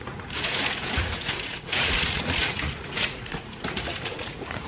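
Rustling of cloth and plastic wrapping as clothes are handled on a floor, in irregular bursts with a few light knocks.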